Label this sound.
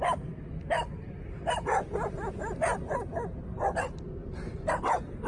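dog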